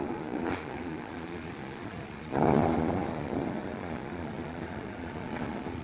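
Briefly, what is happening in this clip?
Dubai Mall fountain's water jets shooting up with a rushing whoosh over a steady hiss of falling water.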